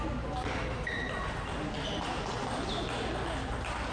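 Celluloid table tennis balls striking paddles and the table: a handful of sharp, irregular clicks, some with a brief high ping, over a steady murmur of voices in a large hall.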